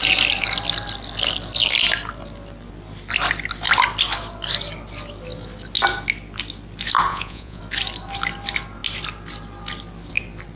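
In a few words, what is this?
pouring water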